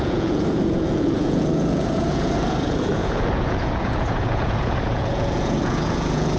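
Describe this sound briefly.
Rental kart engines running at race speed.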